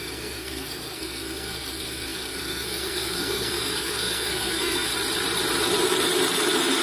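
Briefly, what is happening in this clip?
Bench drill press with a 3/4 hp motor boring a 15 mm hole through a metal bar without coolant, running under load without slowing or stalling. The cutting noise grows steadily louder as the bit goes deeper.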